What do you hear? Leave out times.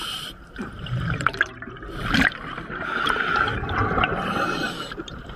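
Scuba diver breathing through a regulator underwater.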